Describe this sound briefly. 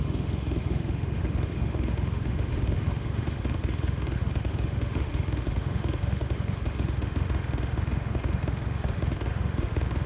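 Antique farm tractor engines running steadily at travelling speed, a dense low rumble with no break.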